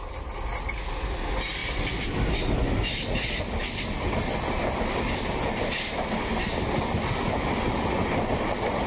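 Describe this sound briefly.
Diesel locomotive hauling an express passenger train.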